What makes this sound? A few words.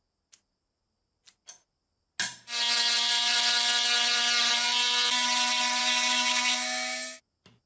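rotary tool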